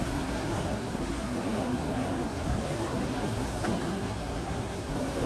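Tunnel boring machine cutterhead grinding through the last of the rock face at breakthrough: a steady, heavy rumble with a hiss of water spray.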